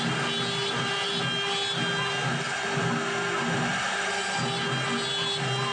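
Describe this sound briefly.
CNC router spindle whining steadily while its bit plunges into and cuts small pockets in a plywood sheet, with the sound of the cut shifting as the machine moves.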